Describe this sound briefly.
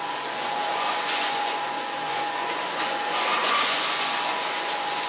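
Vertical packing machine running as it bags frozen dumplings: a steady mechanical whir and clatter with a constant whine.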